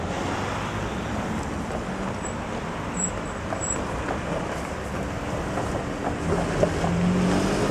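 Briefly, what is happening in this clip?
Road traffic passing: cars, a van and a city bus driving over a railway level crossing and by on the road.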